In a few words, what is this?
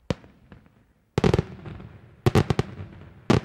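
fireworks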